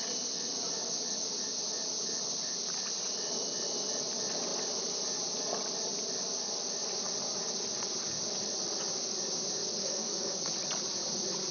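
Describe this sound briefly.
Steady, high-pitched insect chorus.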